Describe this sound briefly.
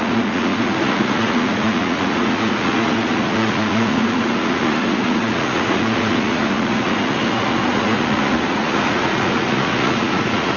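An R160 subway train standing at a station platform, its air-conditioning and onboard equipment running with a steady low hum over a constant rushing noise.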